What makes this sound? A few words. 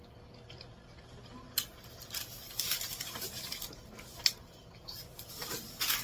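paper wrapper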